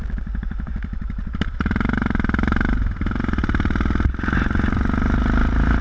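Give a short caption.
Yamaha XT660X single-cylinder engine running through Leo Vince aftermarket exhausts while the bike is ridden along a road.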